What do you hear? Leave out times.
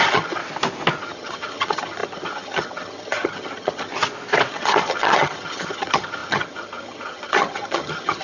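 Plastic steering column cover halves being pried apart with a flat-blade screwdriver and handled: irregular plastic clicks, snaps and knocks, some loud and sharp, with softer rubbing between them.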